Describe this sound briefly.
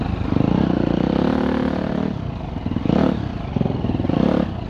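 Enduro dirt bike engine on a woods trail, revving up and dropping off again and again as the throttle is opened and closed, with a few sharp knocks from the bike over rough ground.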